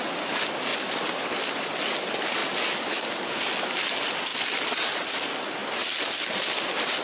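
Footsteps and the swishing of brush and leaves as a person pushes up a steep, overgrown slope. Many short crisp swishes and crackles sit over a steady rushing noise.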